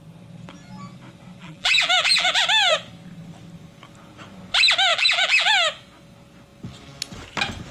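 A squeaky dog toy squeezed repeatedly in two quick runs of squeaks, a few seconds apart. A few faint clicks follow near the end.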